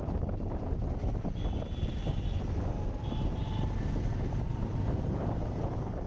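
Heavy wind rush buffeting the microphone while riding a Bajaj Avenger Cruise 220 motorcycle on the highway, with road and engine noise underneath. A high beep sounds about one and a half seconds in and two shorter ones follow about a second later.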